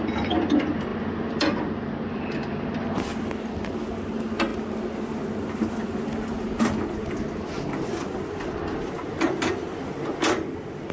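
Steel snowblower hitch frame and lift linkage being handled and fitted to a garden tractor: scattered metal clanks and knocks, the loudest two about seven and ten seconds in. Under them runs a steady hum that stops about seven seconds in.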